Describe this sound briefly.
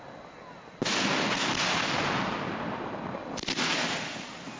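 Fireworks display.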